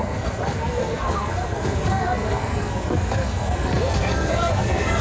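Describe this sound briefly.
Miniature railway train running along its track, a steady rumble of open carriages rolling over the rails.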